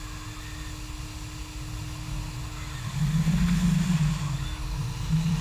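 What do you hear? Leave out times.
Outboard motor on a small fishing boat running at speed, a steady drone under rushing wind and water.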